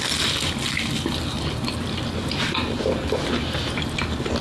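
Close-miked biting and chewing of flaky puff pastry by two people: crackly crunching with a few sharp clicks, strongest just at the start.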